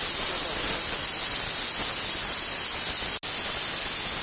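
Aluminium pressure cooker venting steam through its weight valve: a loud, steady hiss of its whistle at full pressure as the beef cooks. It cuts out for an instant about three seconds in.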